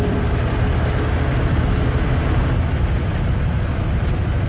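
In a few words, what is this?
motorhome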